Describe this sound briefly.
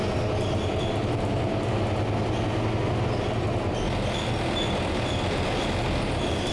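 Scania K230UB double-decker bus heard from inside while driving: its engine and road noise run steadily, with a faint whine that slowly slides in pitch. Scattered light high ticks sound over it.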